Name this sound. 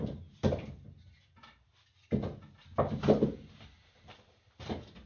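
broom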